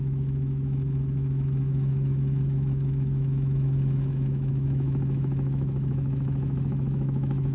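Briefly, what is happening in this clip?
Helicopter in flight, heard from inside the cabin: a loud, steady drone of rotor and turbine with a strong low hum as it descends toward the landing pad.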